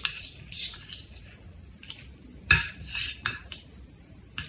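Slime being stirred with a stick in a glass bowl: faint, irregular sticky clicks and short crackly squelches, the loudest a little under two and a half seconds in.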